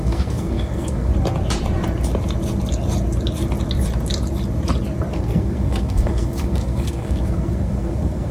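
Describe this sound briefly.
A dog crunching and chewing pieces of raw red bell pepper.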